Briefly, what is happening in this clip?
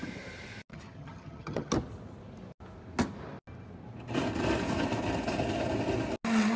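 A few sharp clicks and knocks as a syrup pump is worked and a blender pitcher is set in place.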